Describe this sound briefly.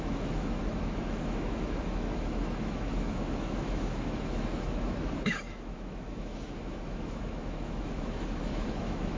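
Freight cars of a manifest train rolling past: a steady rumble of steel wheels on the rails.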